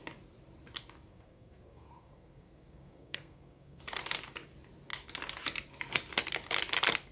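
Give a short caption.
Plastic candy packets crinkling and rustling in the hands in irregular bursts.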